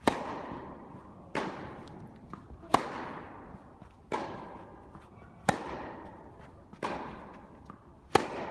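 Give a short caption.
Tennis rally.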